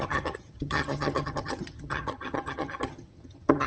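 Coin-shaped scratcher scraping the coating off a scratch-off lottery ticket: short runs of quick rasping strokes with brief pauses between them.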